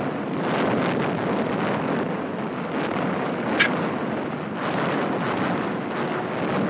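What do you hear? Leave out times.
Continuous dense roar of a warship's anti-aircraft guns firing against attacking torpedo planes.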